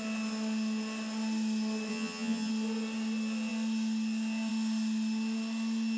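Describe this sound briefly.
Electric hand sander running steadily on old wooden floorboards: a constant motor hum, with the pad rubbing on the wood and the level wavering a little as it is pushed back and forth.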